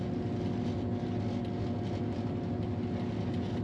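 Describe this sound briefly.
HGMU-30R diesel-electric locomotive running at speed: a steady engine drone with wheel-on-rail noise.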